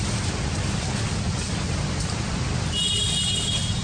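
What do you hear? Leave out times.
Steady hiss of outdoor background noise.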